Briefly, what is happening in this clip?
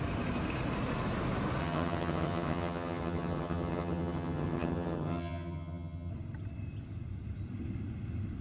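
Indonesian diesel locomotives: first a BB303 diesel running close by with loud, dense engine and rail noise.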